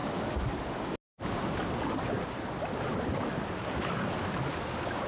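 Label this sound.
river rapids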